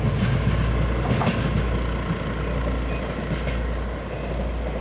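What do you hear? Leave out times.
Container wagons of a freight train rolling past close by.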